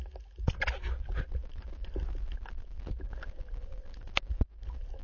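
Underwater water noise heard through a submerged camera housing at the surface: a steady low rumble of moving water with scattered clicks and knocks, and one sharp click about four seconds in.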